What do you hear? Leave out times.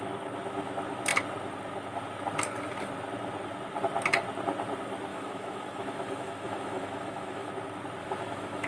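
Sewing machine stitching a seam through cotton fabric, running steadily with two louder, faster runs.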